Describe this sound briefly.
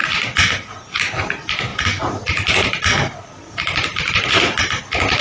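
Mechanical keyboard with Zuoce Litchi Milk tactile switches being typed on in quick runs of keystrokes with short pauses between them, each key giving a crisp, clacky click.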